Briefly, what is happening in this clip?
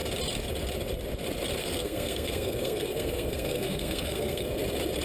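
Steam locomotive running along the track, heard close up from its side: a steady, loud running noise with no break.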